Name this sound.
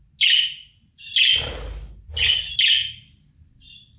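budgerigar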